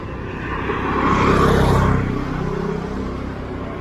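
A motor vehicle passing by on the road: its engine noise swells to a peak about one and a half seconds in, then fades away.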